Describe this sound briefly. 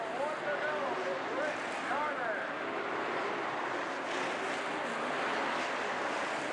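A field of dirt-track Sport Mod race cars racing, their V8 engines revving up and down in many overlapping rising and falling whines as the cars pass and go through the turns.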